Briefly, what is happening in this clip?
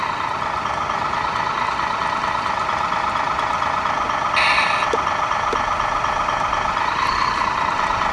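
Radio-controlled model Peterbilt truck driving toward the listener, a steady whine that grows louder as it comes closer.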